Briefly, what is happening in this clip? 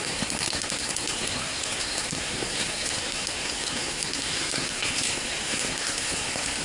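Wood fire crackling, with scattered sharp pops from burning logs.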